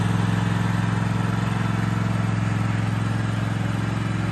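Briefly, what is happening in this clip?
Toro TimeCutter zero-turn mower's engine running steadily with a low, even hum.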